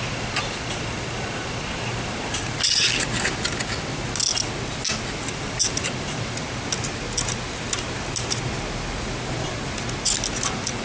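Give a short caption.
Thin copper wire and a plastic strip being handled and twisted together by hand.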